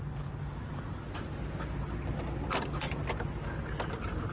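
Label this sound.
truck engine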